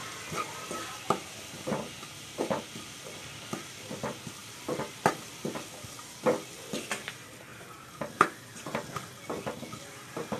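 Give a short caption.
Wooden spatula stirring and scraping diced vegetables around a black pan, with irregular knocks and scrapes against the pan over a faint sizzle of the vegetables frying.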